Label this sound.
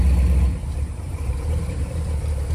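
car engine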